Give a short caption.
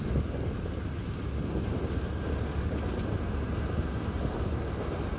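Fordson Model N tractor's four-cylinder side-valve engine running steadily under load while pulling a plough through the soil.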